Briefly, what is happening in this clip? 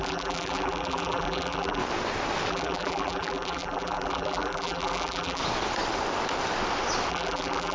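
Food frying in hot oil.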